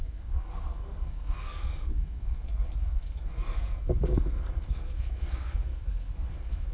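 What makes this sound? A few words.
breathing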